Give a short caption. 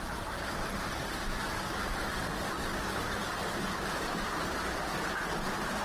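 Steady splashing of running water from a garden water feature, slowly growing louder.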